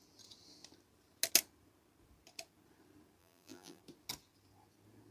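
Small sharp clicks and taps of brass clock movement parts being handled as wheels are fitted between the plates: a close pair about one and a half seconds in is the loudest, followed by a few fainter clicks.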